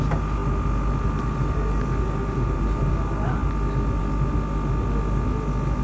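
Pressotherapy machine's air pump running steadily, a low hum with a steady higher tone over it, feeding the leg compression boots through their hoses.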